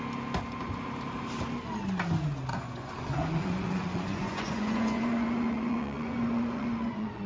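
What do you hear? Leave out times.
Mack LR rear-loader garbage truck's engine running at a steady speed.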